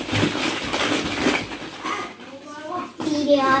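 Plastic ball-pit balls in their clear plastic sleeve rustling and clattering as a child handles them, for about the first two seconds, followed by a young child talking.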